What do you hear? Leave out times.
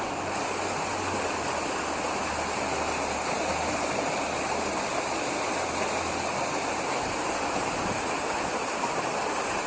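Water rushing along a narrow stone mill race under a wooden water wheel: a steady, even rush of water.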